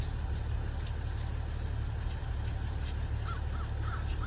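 Steady low hum of an idling vehicle, heard from inside the cab. About three and a half seconds in, a bird calls in a quick run of four or five short notes.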